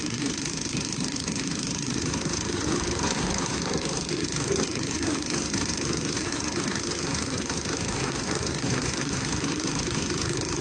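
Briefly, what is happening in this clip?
Diesel engine of an Escorts F15 pick-and-carry crane running steadily while it holds a suspended concrete chamber, with a constant hum and a high hiss over it.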